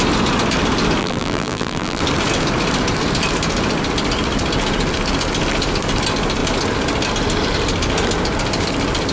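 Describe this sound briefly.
Street sound while riding a bicycle.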